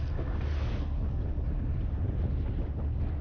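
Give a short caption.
Strong wind buffeting the microphone over the steady rush of rough sea water along a wooden boat's hull.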